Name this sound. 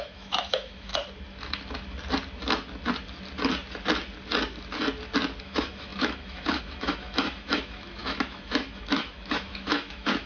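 ice chewing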